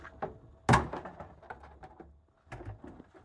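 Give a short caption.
A string of irregular knocks and thumps, about half a dozen of them sharp and loud, with quieter rustling and clatter between.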